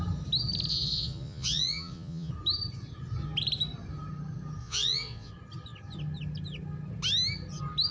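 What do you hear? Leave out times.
Young domestic canary singing in fast twittering 'ngeriwik' phrases.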